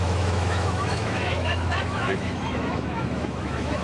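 Monster truck's engine running with a steady low drone that fades a little past halfway through.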